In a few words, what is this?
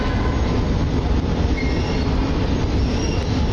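metro train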